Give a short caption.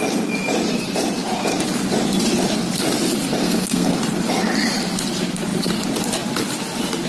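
Flat plastic basket-weaving wire rustling and ticking against itself as hands work strands into a knot, with scattered sharp little clicks throughout.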